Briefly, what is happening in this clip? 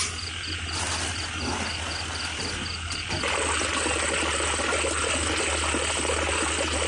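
Night chorus of frogs croaking and insects chirring steadily, with a few sharp knocks of kitchen basins being handled.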